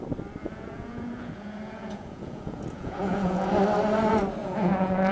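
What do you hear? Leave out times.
Rally car engines revving hard with the pitch rising and dropping through gear changes.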